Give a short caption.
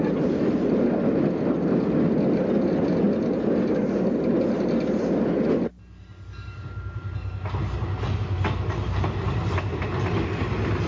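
Running noise inside the cab of a Pennsylvania Railroad E8 diesel locomotive on the move.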